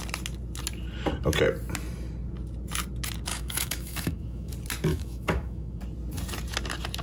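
Plastic trading-card pack wrapper crinkling in the hands and being cut open with scissors: a string of small, sharp crackles and snips.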